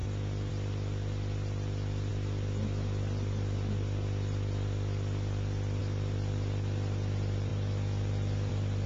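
Low, steady electrical mains hum with a constant hiss over it: background noise on the soundtrack.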